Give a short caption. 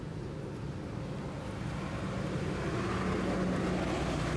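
A road vehicle passing.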